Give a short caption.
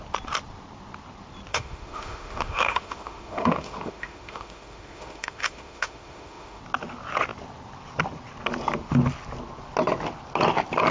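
Pistol shots.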